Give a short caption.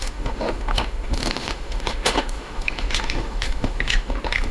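A person biting and chewing whole shrimp in sauce: a fast, irregular run of crunchy clicks mixed with wet mouth sounds.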